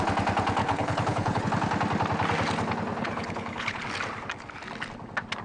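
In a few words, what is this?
tractor engine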